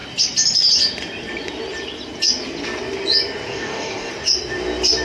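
Small bird giving short, sharp high chirps, some dropping in pitch, about one every second, with a quick run of several together about half a second in.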